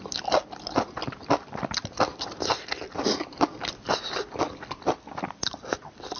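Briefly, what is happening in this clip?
Close-miked chewing of spicy instant ramyun noodles and napa cabbage kimchi: steady wet chewing with many small crisp crunches.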